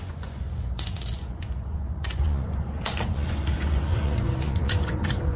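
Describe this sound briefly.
Scattered light clicks and small metallic knocks from hand tools and bolts being handled on a motorcycle engine's clutch side, over a low steady hum.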